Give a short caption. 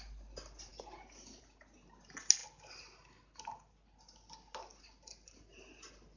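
Irregular sharp clicks and taps from pet parrots in a wire cage.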